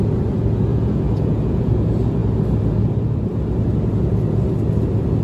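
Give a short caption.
Steady cabin noise of an Embraer E175 airliner in flight, heard from a passenger seat: the even rumble of airflow and its turbofan engines, with a steady low hum underneath.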